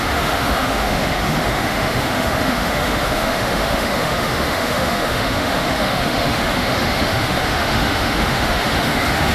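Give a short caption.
Steady rushing of stream water spilling over a low weir, with rain falling.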